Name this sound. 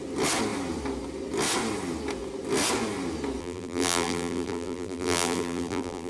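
motorcycle engine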